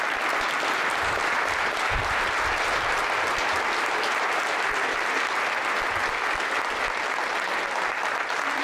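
Audience applauding steadily, a dense sustained clapping from a large room of people.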